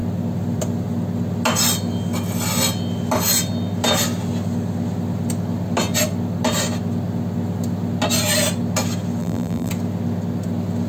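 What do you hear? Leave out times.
Kitchen knife knocking and scraping on a wooden cutting board as a red pepper is cut: a handful of scattered knocks.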